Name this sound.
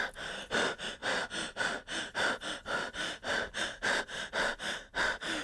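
breathing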